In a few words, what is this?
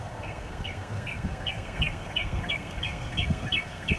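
bird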